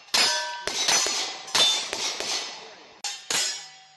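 Rapid string of pistol-caliber carbine shots at steel targets, each sharp crack followed by the ring of a struck steel plate. The shots come a half second or so apart, with the last one about three and a half seconds in.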